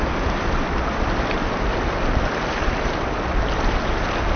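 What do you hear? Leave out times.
Steady outdoor rush of wind and water: wind buffeting the microphone with a low rumble, over a constant hiss of moving water.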